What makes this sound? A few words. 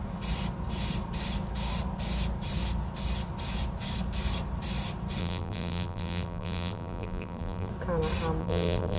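spray can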